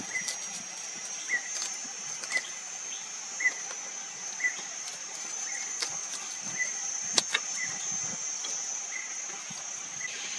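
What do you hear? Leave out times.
Woodland ambience.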